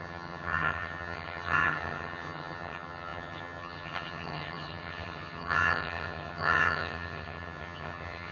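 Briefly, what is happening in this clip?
Crow cawing.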